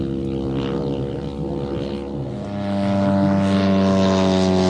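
Propeller-driven one-third scale RC model Corsair with a 340cc Westlake petrol engine running in flight. The engine note grows louder about three seconds in as the model comes closer, then its pitch sinks slightly.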